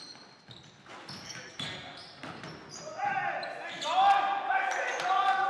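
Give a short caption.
Live basketball game sounds in a gymnasium: the ball bouncing on the hardwood court, with short sharp knocks and players calling out indistinctly, all echoing in the large hall.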